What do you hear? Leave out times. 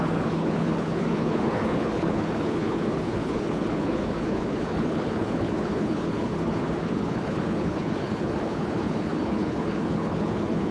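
Steady rumble of an underground subway station, slowly fading.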